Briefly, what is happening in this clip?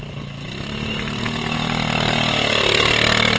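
ATV engines running as the quads wade through a muddy pond.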